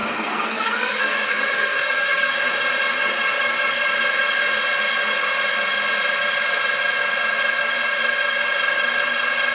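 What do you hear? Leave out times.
Electric drive of a Pratt & Whitney deep-hole drilling machine running with a whine.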